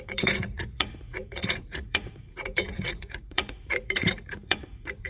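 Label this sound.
wrench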